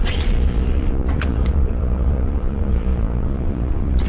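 Steady low background rumble with a faint steady hum, broken by one sharp click about one and a half seconds in.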